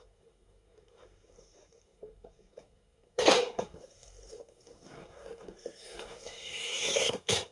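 Packaging being handled: faint small taps, then a sudden loud crackle about three seconds in, followed by rustling and crinkling that builds toward the end and ends with a sharp click.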